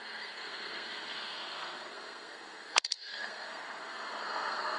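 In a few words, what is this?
air rifle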